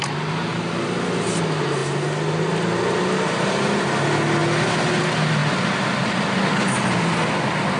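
2003 Toyota Camry engine humming at a fairly steady pitch while the car is driven along, heard from inside the cabin over tyre and road noise.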